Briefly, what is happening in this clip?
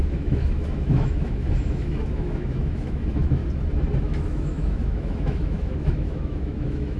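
Class 108 diesel multiple unit heard from the driver's cab, running along the line: a steady diesel rumble with a few held engine tones, and scattered clicks from the wheels on the track.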